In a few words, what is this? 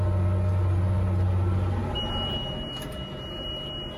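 tractor and baler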